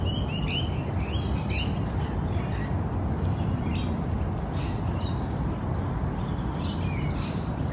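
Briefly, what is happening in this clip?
Birds chirping and calling in short scattered runs over a steady faint background hiss.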